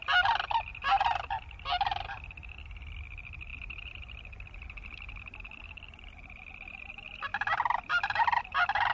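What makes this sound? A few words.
crane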